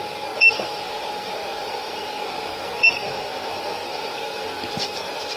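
Anet E16 3D printer's control-panel buzzer giving two short, high beeps about two and a half seconds apart, confirming menu selections as a file is chosen from the SD card and the print starts heating. A steady hum runs underneath.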